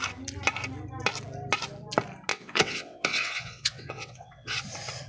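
Metal spoon clinking and scraping against a plate in irregular sharp strokes while scooping fried instant noodles, with chewing and slurping mouth sounds between the clinks.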